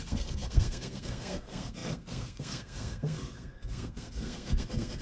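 Wire brush scrubbing paint off the boat's fibreglass floor in quick repeated back-and-forth strokes.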